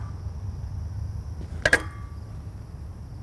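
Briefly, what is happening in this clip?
Irregular sharp metallic clicks and clinks from hand work on a steel frame.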